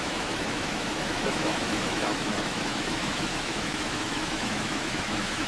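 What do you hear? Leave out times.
Falcon 9 first stage's nine Merlin 1D rocket engines at liftoff and climb-out: a loud, steady rushing rumble.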